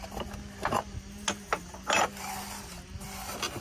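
Loose ceramic tiles clicking and clacking against each other as they are handled and shifted in a plastic tray, a handful of short, sharp knocks spread through.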